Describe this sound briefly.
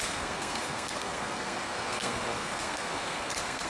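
Steady hiss of forest background noise, with about half a dozen sharp ticks scattered through it.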